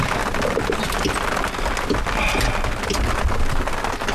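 Heavy rain on the roof of a teardrop camper trailer, heard from inside the cabin: a steady patter with many sharp drop taps.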